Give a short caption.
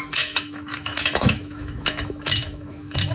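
Hand tools and metal pit-bike parts clicking and clinking, a dozen or so sharp irregular clicks, some in quick clusters, with a faint steady hum underneath.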